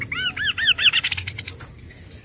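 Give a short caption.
Kaso-kaso bird singing.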